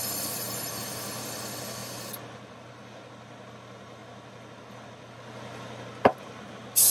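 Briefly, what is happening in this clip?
Airbrush hissing in bursts as its trigger is pulled.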